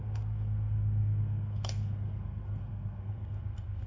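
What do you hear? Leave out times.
Vinyl tape being handled and pressed onto a wheel's rim lip by fingers and fingernails.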